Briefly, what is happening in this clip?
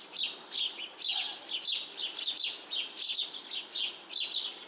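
Small songbirds chirping.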